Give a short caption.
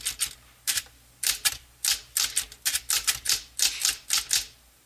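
Smith-Corona typewriter being typed on.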